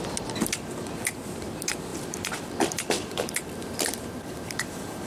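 A string of sharp, uneven crackles and clicks: a Snickers bar being unwrapped and bitten into.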